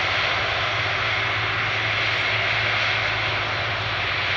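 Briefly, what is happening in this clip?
Airbus A330 jet engines running as the airliner rolls out along the runway after landing, a steady noise that slowly fades as it slows and moves away.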